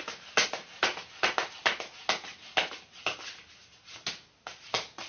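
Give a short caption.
A deck of reading cards being shuffled and handled by hand.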